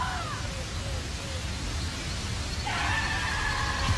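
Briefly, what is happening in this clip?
Goats bleating: two drawn-out, wavering bleats.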